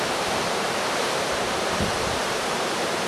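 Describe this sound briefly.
Ocean surf breaking steadily, the first swell building ahead of a hurricane.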